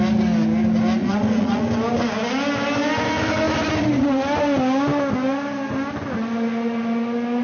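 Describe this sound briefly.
Drag-racing car engines idling roughly and blipping at the line.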